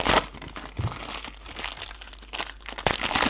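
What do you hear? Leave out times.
Foil trading-card pack wrappers being torn open and crumpled by hand: irregular bursts of crinkling and ripping foil.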